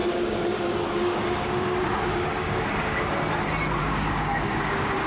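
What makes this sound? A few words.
street traffic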